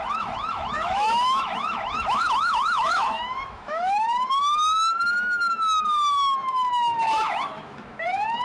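NYPD police siren, first on a fast yelp of about three sweeps a second, then switching to one long wail that rises and slowly falls, then back to a brief yelp and a few slower sweeps near the end.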